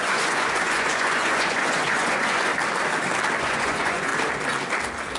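Audience applauding: dense, steady clapping that fades away near the end.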